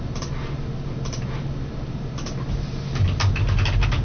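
Computer keyboard clicking, faint: a few separate clicks, then a quick run of keystrokes near the end as text is typed.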